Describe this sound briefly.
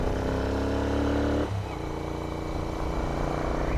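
Royal Enfield Continental GT 650's parallel-twin engine pulling away and accelerating.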